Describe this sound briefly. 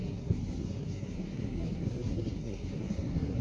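Long freight train of open-top wagons rolling past close by: a steady, loud rumble and clatter of wheels on the rails.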